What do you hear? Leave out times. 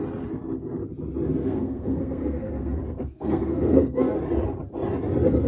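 A pen scribbling steadily on paper over a board, with continuous scratching strokes and a couple of brief pauses.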